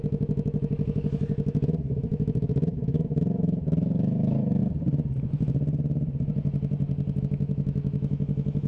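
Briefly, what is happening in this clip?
Yamaha MT-03's parallel-twin engine running through a straight pipe with no muffler.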